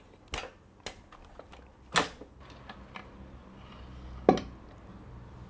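Metal clicks and knocks as an outboard motor's lower unit (gearcase) is pulled off the midsection and handled. There are a few light clicks, a louder knock about two seconds in, and a louder clunk with a short low ring about four and a half seconds in.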